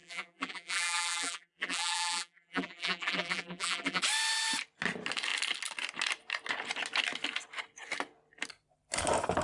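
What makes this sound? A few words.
power drill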